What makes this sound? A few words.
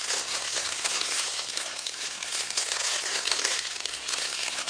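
plastic bag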